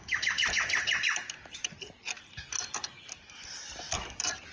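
Metal spanner clicking on the nut of a dynabolt anchor set in brick as it is tightened: a quick run of about seven sharp clicks in the first second or so, then scattered clicks and a louder knock about four seconds in.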